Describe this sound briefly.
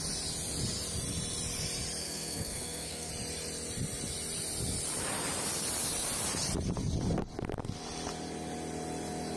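Sun Joe electric pressure washer running.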